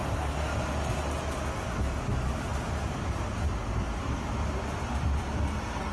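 Interior running noise of an Edinburgh tram (CAF Urbos 3) on the move: a steady low rumble with an even hiss over it.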